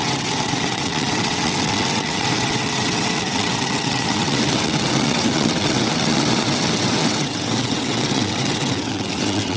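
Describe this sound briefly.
Multi-engine modified pulling tractor's engines idling with a steady rumble.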